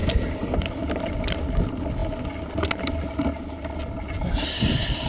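Mountain bike with knobby tyres rolling over a rough stony dirt track, the frame rattling with scattered sharp clicks and knocks over the stones. Steady wind buffeting on the microphone rumbles underneath.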